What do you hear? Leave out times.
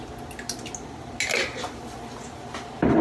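Thick tomato sauce being poured from a jar into a skillet of meat sauce.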